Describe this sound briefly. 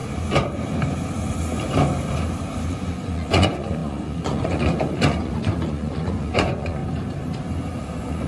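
Caterpillar 320C excavator's diesel engine running steadily while it digs.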